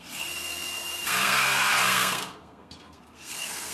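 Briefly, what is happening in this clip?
Cordless drill-driver driving screws into a steel shelving unit in four separate bursts. Each burst opens with a steady high motor whine.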